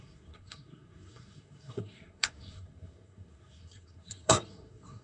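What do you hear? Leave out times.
Torque wrench and socket on the cylinder head bolts of a Mitsubishi L300 diesel engine.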